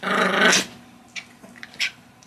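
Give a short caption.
Small puppy growling in play during a tug-of-war with a rope toy, in several short growls with brief gaps between them.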